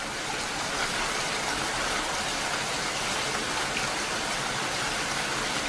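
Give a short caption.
Heavy rain falling steadily.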